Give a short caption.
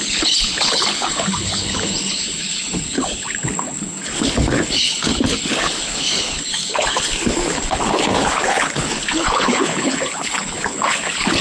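A small boat being paddled: irregular paddle splashes and knocks in the water, with no engine.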